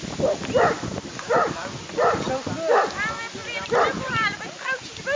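A Newfoundland dog barking repeatedly, about one bark every three-quarters of a second, with higher whining yelps mixed in during the second half.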